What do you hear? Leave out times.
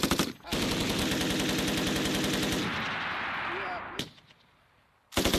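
Belt-fed M249 and M240 machine guns firing a string of bursts of automatic fire.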